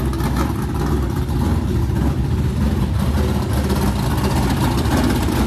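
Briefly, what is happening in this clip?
A dirt late model race car's V8 engine, built by Wall-to-Wall Racing Engines, just fired up and idling.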